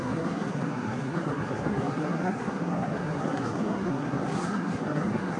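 Steady rumble and hiss of an E2 series Shinkansen train, heard from inside the passenger car.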